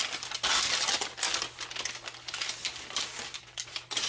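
Blu-ray case and its packaging handled, giving a quick, irregular run of crinkles and small plastic clicks.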